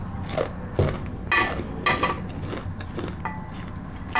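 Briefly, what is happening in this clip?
Crisp chips being bitten and chewed close to the microphone.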